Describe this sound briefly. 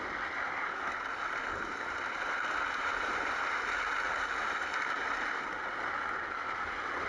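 Steady rolling and scraping of a toy ride-on four-wheeler's hard plastic wheels over asphalt as it is towed along on a strap.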